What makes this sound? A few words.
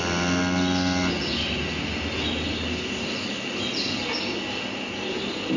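cow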